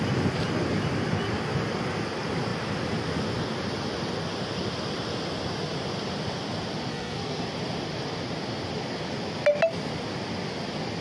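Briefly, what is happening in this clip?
Fast-flowing floodwater of a swollen river, rushing steadily.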